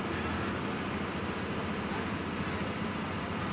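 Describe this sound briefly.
Steady engine hum and road noise of a moving state transport bus, heard from inside its cabin.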